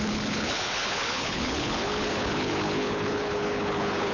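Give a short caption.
Drag-racing V8s at the starting line.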